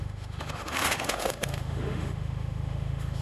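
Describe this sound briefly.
Car tyre slowly rolling over and crushing a run of objects, among them corn puff snacks, an egg and glass marbles, with crunching, crackling and scraping over a low rumble of tyre and engine. The sound breaks off abruptly between clips.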